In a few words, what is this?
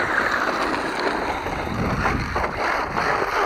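RC car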